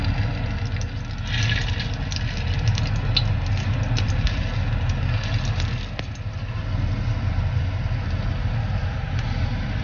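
Hot dogs sizzling in oil in a small rectangular tamagoyaki pan, with crackles and pops densest in the first half that thin out later. A steady low hum runs underneath.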